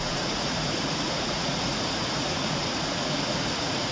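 Steady rush of a small mountain stream cascading over rocks.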